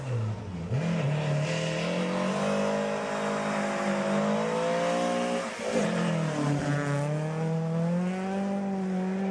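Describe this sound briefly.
Volvo 940 rally car on a gravel hillclimb, its engine revving up and falling back again and again through gear changes as it drives hard up the course.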